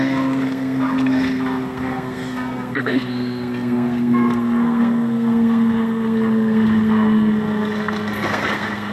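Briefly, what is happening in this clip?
A four-wheeler (ATV) engine idling steadily.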